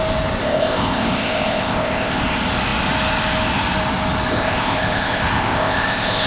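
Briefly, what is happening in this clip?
Jet aircraft running on the apron.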